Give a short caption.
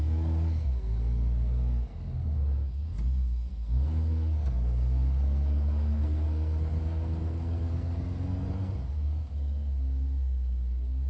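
Off-road vehicle's engine running hard over rough terrain, its revs rising and falling again and again.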